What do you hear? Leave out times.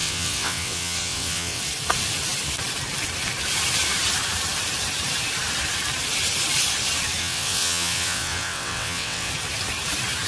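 Vegetables frying in a small pan over a wood fire, sizzling steadily and being stirred with a spoon.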